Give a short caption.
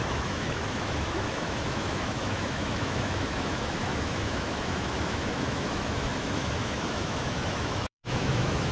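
Waterfall pouring into a pool: a loud, steady rushing noise.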